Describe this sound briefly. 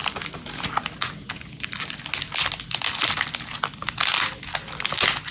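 Clear plastic coin-album sleeves crinkling and 50p coins clicking as they are handled and slid in and out of the pockets.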